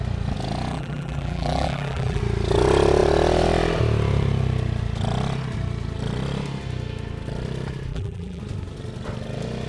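Small dirt bike engine running and revving up and down several times, the strongest rev about two and a half seconds in, over a steady low drone.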